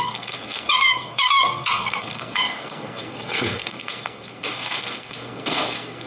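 Squeaker inside a plush dog toy squeaking about six times in quick succession as a puppy bites on it, each squeak falling in pitch. Two short rustles follow later.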